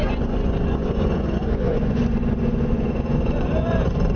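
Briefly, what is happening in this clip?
Buses and other traffic driving slowly past close by with a steady low engine rumble, mixed with the voices of a large crowd calling out.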